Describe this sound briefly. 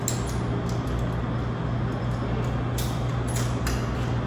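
Steel studs and track being handled during framing.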